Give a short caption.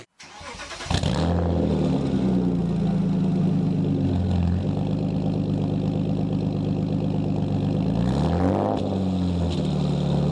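A 1999 BMW M3's straight-six engine through straight-piped exhaust, revved again and again, the pitch climbing and falling with each blip.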